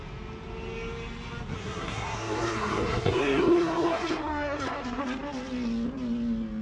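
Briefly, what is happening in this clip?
A race car's engine out on the circuit.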